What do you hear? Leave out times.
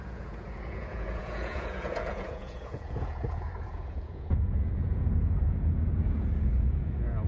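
Car driving, heard from inside the cabin.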